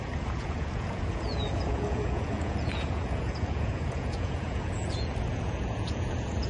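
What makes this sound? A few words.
floodwater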